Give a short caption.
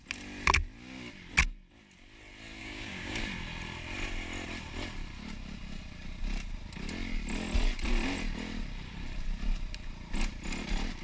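Dirt bike engine running hard on a trail ride, its revs rising and falling constantly with the throttle.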